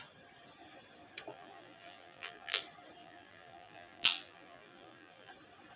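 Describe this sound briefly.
Scattered plastic clicks, taps and a scrape as a Sony car stereo's keypad board and detachable front panel are handled and fitted back onto the unit.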